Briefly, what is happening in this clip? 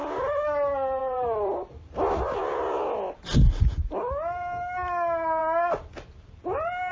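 Grey kitten yowling: three long drawn-out calls, the first falling in pitch and the last two held steady, with rough breathy sounds before the first two.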